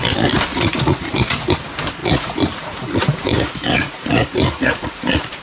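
A pen of young pigs grunting: many short, irregular grunts overlapping from several animals at once.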